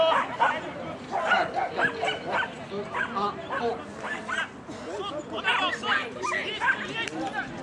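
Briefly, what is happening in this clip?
A dog barking repeatedly in short, loud barks, with people's voices.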